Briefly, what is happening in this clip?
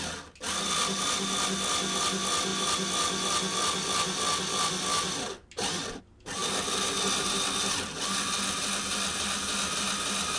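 LEGO Technic electric motor whirring through its plastic gear train as it turns the bending turntable against a wire.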